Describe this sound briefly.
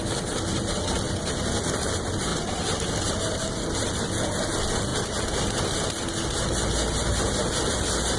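Wort trickling and dripping from a lifted grain bag into a stainless brew kettle, with the wet bag crinkling and rustling as it is squeezed. A steady patter of many fine drips and clicks.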